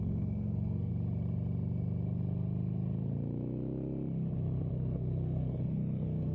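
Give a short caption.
Buell XB12Scg's 1203 cc air-cooled V-twin running hard under load, close to the mic.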